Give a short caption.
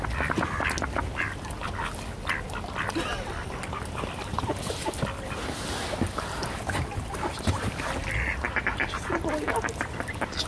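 Mallard ducks quacking.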